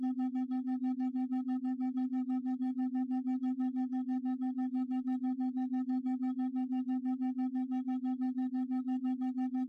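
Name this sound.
sine tone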